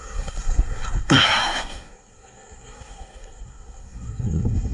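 A flying insect buzzing near the microphone as a faint wavering drone, over low rumbling handling noise. About a second in there is a short, loud rushing sound.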